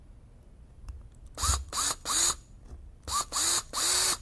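Cordless electric screwdriver driving a small screw into an RC crawler's chassis skid plate in short bursts, the motor whine rising in pitch as each burst spins up: three quick bursts, a short pause, then four more close together.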